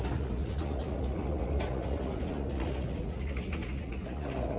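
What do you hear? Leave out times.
Freight cars, a tank car and covered hoppers, rolling past at close range: a steady rumble of steel wheels on the rails, with a few sharp clicks.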